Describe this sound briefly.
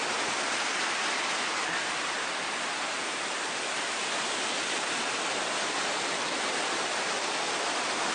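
Surf washing in over a flat sandy beach.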